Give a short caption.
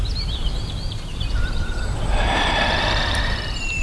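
Open-countryside ambience: birds chirping and calling here and there over a steady outdoor hiss, with low wind rumbles a few times.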